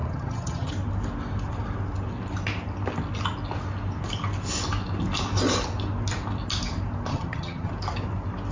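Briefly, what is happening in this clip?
Close-miked eating sounds of two people eating rice and meat with their hands: wet chewing, lip smacking and many small clicks, over a steady low hum.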